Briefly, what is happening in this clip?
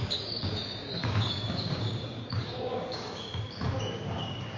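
Basketball bouncing on a hardwood gym floor, with many short, high sneaker squeaks from players cutting and defending, echoing in a large gym.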